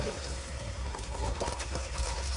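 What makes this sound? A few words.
fish splashing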